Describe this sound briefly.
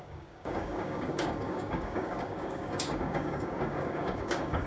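Huwa Deluxe 65 washing machine drum tumbling a wash load.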